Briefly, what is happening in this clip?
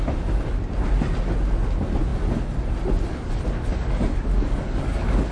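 Heritage steam train carriage running along the track: a steady loud rumble with wheels clattering on the rails.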